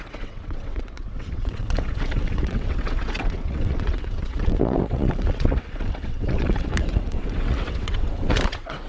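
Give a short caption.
Mountain bike riding fast down a dirt singletrack.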